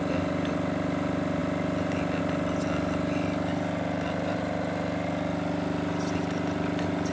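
Diesel engine of a silent generator set running steadily at an even speed, with a few faint ticks over it.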